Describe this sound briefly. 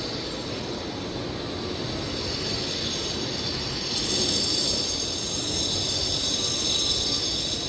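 A high-pitched mechanical whine that comes and goes, over a steady rushing rumble.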